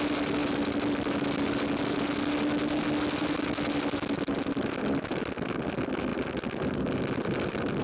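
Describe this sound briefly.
2015 Yamaha R3's 321 cc parallel-twin engine running hard under load, its note falling and rising several times through the corners, under heavy wind rush across the microphone.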